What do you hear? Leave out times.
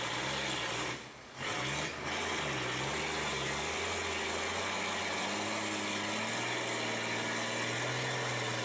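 Diesel engine of a heavily loaded three-axle Hino log truck pulling up a dirt road and passing close.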